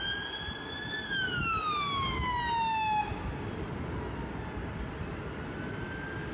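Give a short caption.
Emergency vehicle siren wailing.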